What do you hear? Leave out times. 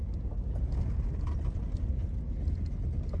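Van driving up a rough gravel and dirt road, heard from inside the cabin: a heavy low rumble with a steady crackle of gravel crunching and popping under the tyres.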